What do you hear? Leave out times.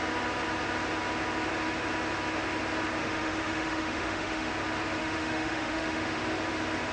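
Claas Lexion 770 combine harvester with a Geringhoff nine-row corn header running under load while harvesting corn: a loud, even machine drone layered with several steady hums and whines that hold their pitch throughout.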